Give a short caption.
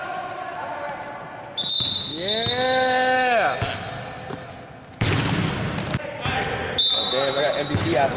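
A basketball game in a gym: a basketball bouncing on the hardwood floor in repeated thuds, with sneakers squeaking in short rising-and-falling squeals, and players' and spectators' voices echoing in the large hall.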